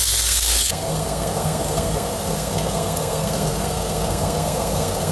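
Rice-flour-coated beef fillets sizzling in a frying pan. About half a second in, the sizzle drops abruptly to a quieter steady hiss with a faint low hum under it.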